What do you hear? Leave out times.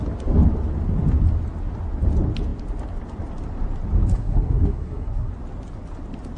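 Wood fire burning in a fireplace.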